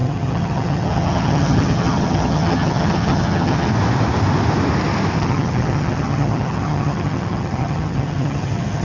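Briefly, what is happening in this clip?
Sea surf breaking and washing over shore rocks.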